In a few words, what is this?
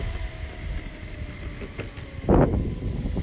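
electric skateboard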